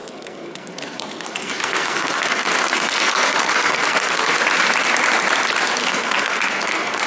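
Audience applauding: the clapping starts about half a second in, builds to its loudest through the middle, and dies away near the end.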